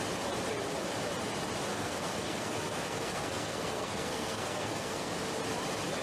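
Steady, loud rushing noise of a running three-layer blown film line mixed with exhibition-hall din, with faint voices underneath.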